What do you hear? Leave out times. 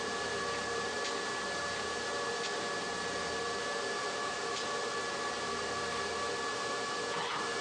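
TIG welding arc on stainless steel.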